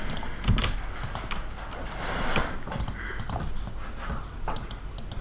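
Computer keyboard keystrokes and mouse clicks, irregular short taps while Blender settings are being entered and views switched.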